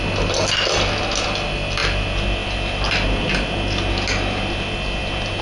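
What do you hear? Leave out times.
Abyssinian cat eating dry kibble from a bowl: sharp crunches and clicks of kibble, coming in clusters with short pauses between.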